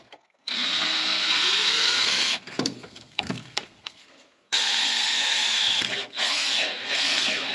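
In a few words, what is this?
power drill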